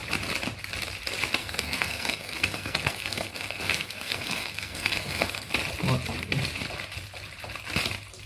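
A plastic zip-lock bag and the aluminium foil inside it crinkling steadily as hands pull the bag open and handle the foil-wrapped food.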